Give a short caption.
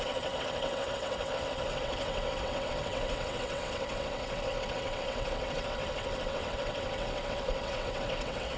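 Mini lathe motor and spindle running with a steady whine.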